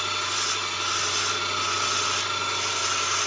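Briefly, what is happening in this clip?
Wood lathe running with a steady whine while a hand-held turning tool cuts a spinning wooden tool handle, a continuous scraping, rubbing noise of the cut.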